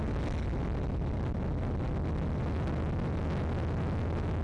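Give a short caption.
Yamaha XVS1300's V-twin engine running steadily while the motorcycle is ridden, its low engine note mixed with a constant rushing noise.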